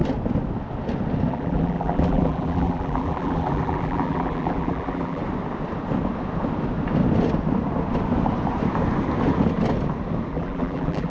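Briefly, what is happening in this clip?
Wind rushing over a helmet-mounted camera's microphone, with road and tyre noise from a moving electric scooter.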